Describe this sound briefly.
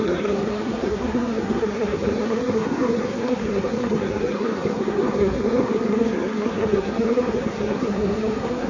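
Steady hum of many honeybees buzzing around an opened hive and its lifted brood frames.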